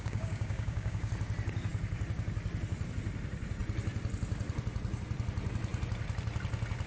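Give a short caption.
Vintage tractor engine running steadily, a low, even beat that doesn't change.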